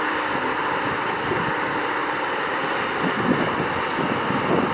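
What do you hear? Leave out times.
Doosan DX 235LC-5 crawler excavator working: its Doosan DL06P diesel engine and hydraulics run steadily with a held hum while the machine swings and digs.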